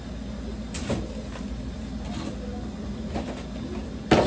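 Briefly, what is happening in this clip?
Scattered knocks and clicks of kitchen items being handled as seasonings are got out.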